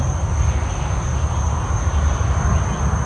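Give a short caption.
Night insects trilling in a steady, high-pitched chorus, under a low steady rumble.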